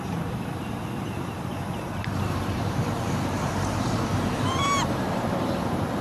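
Steady low outdoor rumble of wind noise, with a few faint high chirps and one short pitched call, rising then falling, about four and a half seconds in.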